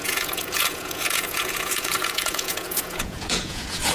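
Cardboard shipping box being opened: a box cutter slitting the packing tape and the flaps being pulled apart, an irregular run of sharp crackles and clicks.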